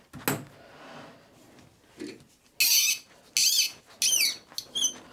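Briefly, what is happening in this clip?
A sharp metal click.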